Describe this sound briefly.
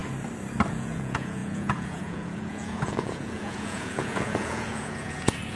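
A basketball bouncing and sneakers hitting a concrete outdoor court: about ten sharp, irregular knocks, over a steady low hum.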